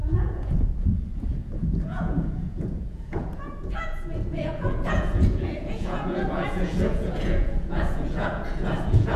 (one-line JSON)
{"title": "wuppertal, kurt-drees-str, opera", "description": "inside the opera, during the performance of the dance piece komm tanz mit mir by the pina bausch ensemble\nsoundmap nrw - social ambiences and topographic field recordings", "latitude": "51.27", "longitude": "7.19", "altitude": "159", "timezone": "Europe/Berlin"}